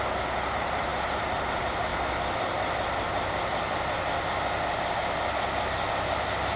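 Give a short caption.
Caterpillar 773D rigid dump trucks' diesel engines running, a heavy, steady din.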